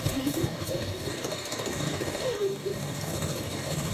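Electric hand mixer running with its beaters in a bowl of white mixture, a steady fast-pulsing motor buzz.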